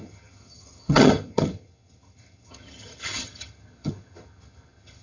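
Hands breading pork loin in a bowl of breadcrumbs: a handful of short soft thumps and knocks as the meat is pressed and patted and the bowl and metal pan are touched, the loudest about half a second in.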